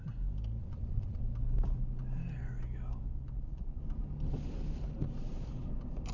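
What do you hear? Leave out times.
Car engine running, heard from inside the cabin as the car drives off on a snowy street.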